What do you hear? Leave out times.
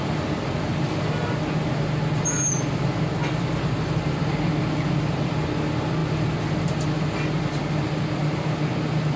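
A steady low mechanical hum under a general din of street traffic, with a few faint clicks and knocks.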